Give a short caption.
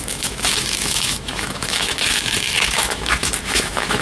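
Paper wrapping being torn open and crinkled by hand.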